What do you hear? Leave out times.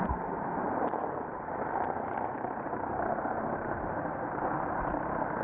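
Steady muffled rushing of water against an action camera's waterproof housing underwater.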